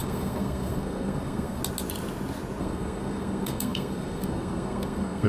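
Three pairs of faint, sharp computer mouse clicks spread over several seconds, then near the end a person's short held hum with a steady pitch, under a second long and louder than the clicks.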